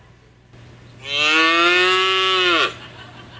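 A recorded cow moo played back from Google's "cow sound" search result on a phone. It is one long moo, starting about half a second in and lasting nearly two seconds, and it drops in pitch as it ends.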